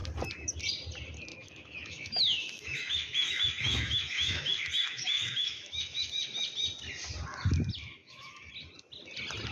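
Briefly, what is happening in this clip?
House sparrows chirping.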